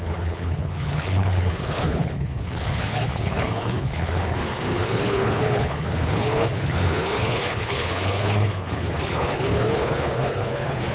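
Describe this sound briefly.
Demolition derby car engines revving hard, their pitch rising and falling over and over.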